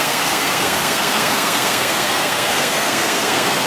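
Steady rush of whitewater pouring over a boulder drop into the pool below, an even unbroken hiss.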